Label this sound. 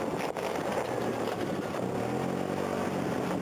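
car engine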